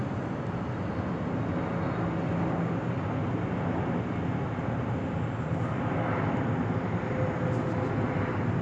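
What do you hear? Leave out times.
Steady, even rumble of a distant jet airliner in flight, over the constant hum of city traffic.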